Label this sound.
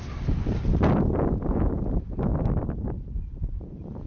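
footsteps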